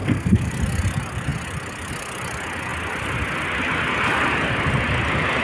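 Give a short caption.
Town street traffic.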